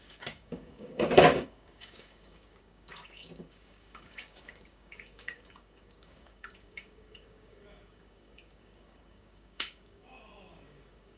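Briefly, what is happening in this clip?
Water poured slowly from a plastic bottle onto damp potting soil in a pot, a faint pattering and trickling.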